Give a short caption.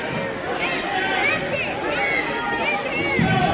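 Crowd babble: many voices talking and calling at once, none of them clearly in front.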